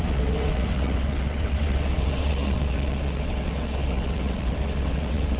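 Steady low rumble of running industrial air-conditioning machinery, even throughout with no rhythm or change.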